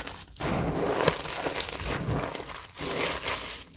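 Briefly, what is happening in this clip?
Gloved hands pressing and squeezing crumbled reformed gym chalk powder: soft crunching and rustling in irregular squeezes, with a few sharper crunches and brief pauses.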